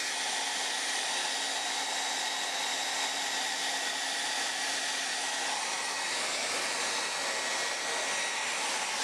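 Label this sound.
hair dryer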